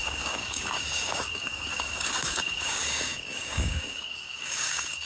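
Crickets trilling in one steady high note at night, with scattered footsteps and the crackle of dry grass and brush underfoot. There is a sharp snap about halfway through and a dull low thump a little later.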